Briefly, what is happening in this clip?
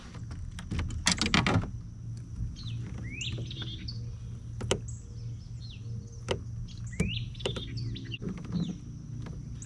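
Repeated short bird chirps.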